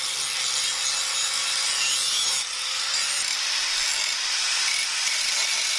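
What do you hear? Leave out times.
Handheld electric angle grinder with an abrasive disc grinding the edge of a steel circular-saw-blade knife blank: a steady motor whine under the hiss of the disc on the steel.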